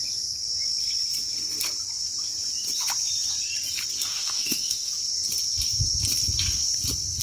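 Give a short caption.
Steady, high-pitched chorus of insects.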